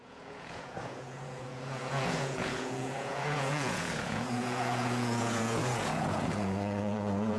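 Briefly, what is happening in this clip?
Renault Clio R3T rally car's turbocharged 1.6-litre four-cylinder engine revving hard through the bends. Its pitch rises and falls with each gear change and lift, across several passes that cut in and out abruptly.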